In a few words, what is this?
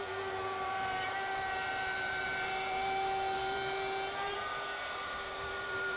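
router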